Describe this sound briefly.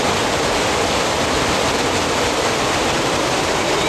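Steady, even rush of turbulent water.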